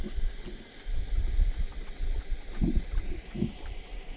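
Wind buffeting the microphone: a gusty low rumble that rises and falls. Two short, soft low sounds come near the end.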